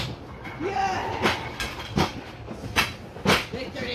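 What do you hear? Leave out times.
Excited voices in short bursts of squeals and laughter, mixed with frequent sharp knocks and clicks.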